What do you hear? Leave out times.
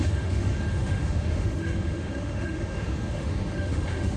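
Container wagons of a TasRail freight train rolling past at close range: a steady heavy rumble with faint clicks from the wheels on the rails.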